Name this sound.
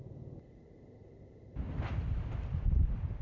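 thunder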